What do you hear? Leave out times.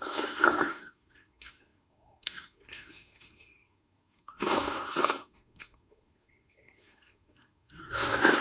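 A person eating egg noodles with chopsticks.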